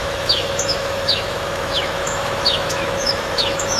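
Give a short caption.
Small birds chirping: many short, quick notes that sweep sharply down in pitch, coming in loose irregular clusters, over a faint steady hum.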